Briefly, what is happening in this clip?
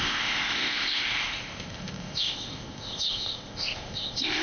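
Cockatiel cracking sunflower seeds in its beak: scattered sharp cracks and short high chirps, over several passing rushes of background noise and a low steady hum.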